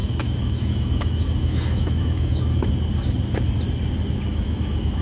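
Insects trilling steadily with short high chirps, over a steady low hum. Footsteps on concrete steps land about every three quarters of a second.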